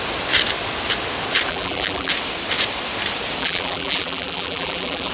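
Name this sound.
knife scraping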